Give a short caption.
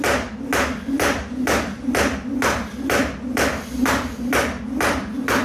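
Jump rope slapping the floor mat on each turn, with the feet landing, in a steady, even rhythm without a break.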